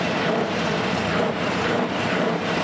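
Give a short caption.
Scania R500's 16-litre V8 diesel running through a loud exhaust.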